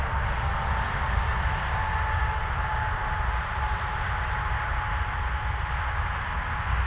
Manheim, motorway - drone of the A4
sonic energy (and violence) of the A4 motorway near village Manheim. The motorway will be moved 3km south because the nearby opencast mine Tagebau Hambach requires the area, including the village. as of today, the new Autobahn is build already and seems functional soon.
(Sony PCM D50, DPA4060)